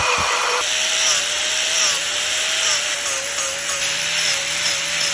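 A die grinder with a sanding bit grinding the wood; after about a second a DeWalt angle grinder takes over, its whine wavering in pitch as it grinds the wood.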